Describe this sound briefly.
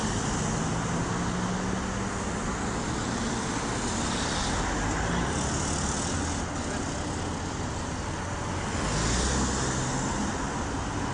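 Busy multi-lane road traffic passing close by: car and van engines and tyre noise, swelling and fading as each vehicle goes past.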